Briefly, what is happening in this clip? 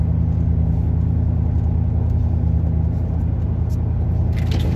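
Truck exhaust through an 8-inch Cherry Bomb glasspack muffler, heard from inside the cab while driving. The engine drones steadily, its pitch stepping up and down a few times as the truck changes speed.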